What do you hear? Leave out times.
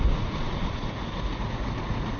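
Skate wheels rolling fast on an asphalt path, with wind rushing over the microphone and occasional sharp clicks.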